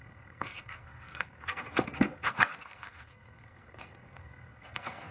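Handling noise on a workbench: paper sheets and a small wired sensor are picked up and moved, giving a quick run of light clicks and paper rustles in the first half and one more near the end.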